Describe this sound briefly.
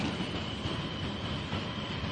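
Steady engine and road rumble of slow-moving parade vehicles.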